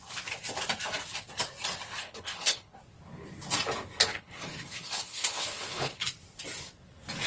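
Rustling and scattered small clicks of objects being handled close to the microphone, in short irregular bursts.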